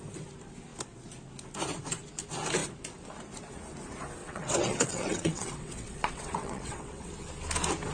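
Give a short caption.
Hard plastic washing-machine tub being wrenched and wiggled by hand to free it from its shaft, giving a string of irregular knocks, clacks and scrapes.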